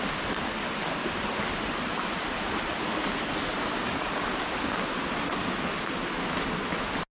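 Steady rush of flowing water from a burn (small stream), cutting off suddenly near the end.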